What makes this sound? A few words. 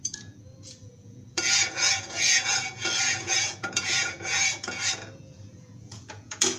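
spatula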